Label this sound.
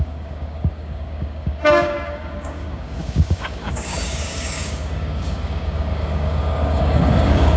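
diesel locomotive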